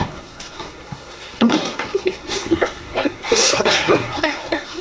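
Stifled laughter and short chuckles from people at a table, mixed with a few small knocks and clicks.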